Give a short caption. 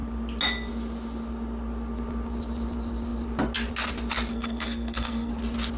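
Kitchen prep at a glass mixing bowl.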